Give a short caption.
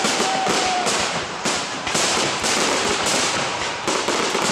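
Fireworks display: aerial shells bursting one after another with a constant crackle between the bangs.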